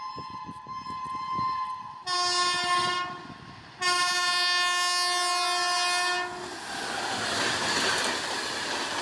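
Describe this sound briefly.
Shatabdi Express running through at about 112 km/h.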